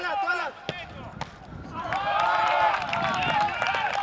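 Several men shouting over one another during open play on a football pitch, the calls growing louder and denser from about halfway in. A sharp thud of a football being kicked comes about a second in.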